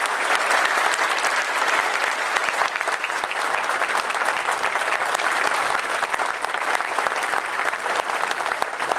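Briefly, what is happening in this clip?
A large audience applauding: a long, steady round of dense clapping.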